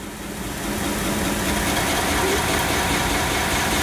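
1x30 belt grinder running, its 550-watt servo sewing-machine motor driving the abrasive belt over the wheels. It gets louder over about the first second as it is sped up, then runs steadily.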